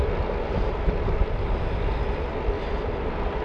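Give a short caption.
Wind rushing over the microphone with tyre noise from an e-bike riding along a road at about 25 km/h, a steady low rumble throughout.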